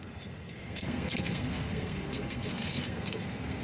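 Handcuffs clinking as they are unlocked and taken off, a quick run of metallic clicks and jingles starting about a second in, over a low background murmur.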